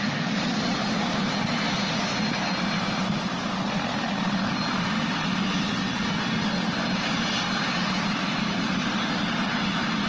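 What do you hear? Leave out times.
Helicopter running steadily, a constant engine and rotor drone that does not rise or fall.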